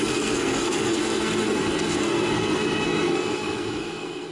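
Electric mixer grinder running at full speed, dry-grinding roasted peanuts and grated coconut to a powder in its steel jar: a loud, steady motor whir that fades over the last second or so.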